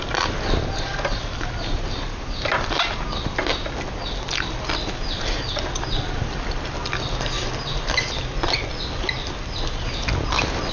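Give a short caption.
Close-miked eating: chewing with irregular crisp crunches and mouth clicks as papaya salad and raw yardlong beans are bitten and chewed.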